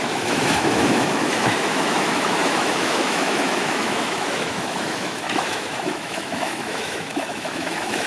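Steady rush and splash of shallow water at the shoreline, churned as a small bull shark is hauled in through the wash.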